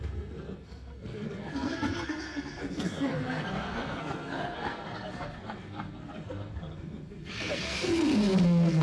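Audience laughter and chuckling, then, about seven and a half seconds in, a loud breathy sigh blown into the microphone with a falling groan, a mock-disappointed sigh.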